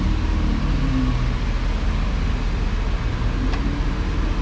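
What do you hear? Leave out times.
Steady low rumble of vehicle engines and street traffic.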